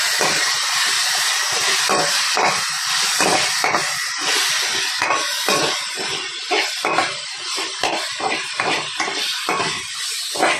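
Chopped tomatoes, onion and coriander sizzling in hot oil in a metal kadai, with a steady hiss, while a metal spoon stirs them, scraping and clinking against the pan many times, more often in the second half.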